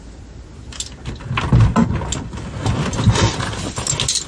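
Handling noises from fetching a handbag in a closet: two dull thumps a little under two seconds in, then a run of light clicks and rustling.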